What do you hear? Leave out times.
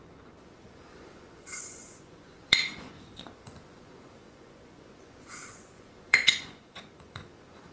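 A metal measuring cup clinks and scrapes against glass jars and a steel mixing bowl as sugar is scooped in, with a quick run of light taps.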